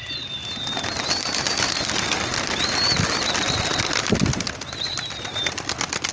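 A large flock of domestic pigeons taking off together: a dense rush of flapping wings with many sharp wing claps. It builds from about half a second in and is loudest in the middle, with a single low thump near four and a half seconds in.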